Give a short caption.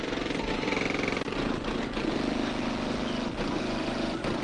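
Indistinct voices over a steady low hum, with occasional clicks.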